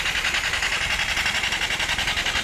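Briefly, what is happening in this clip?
Converted 150cc lawn mower engine running on steam from a coal-fired boiler, its exhaust steam hissing loudly and steadily.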